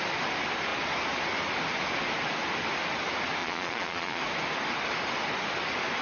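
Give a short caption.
Steady rain, an even unbroken hiss.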